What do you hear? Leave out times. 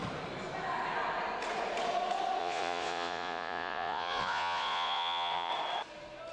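Indoor volleyball match in an echoing gymnasium: players and spectators shouting and cheering, with the sharp thuds of the ball being struck and landing.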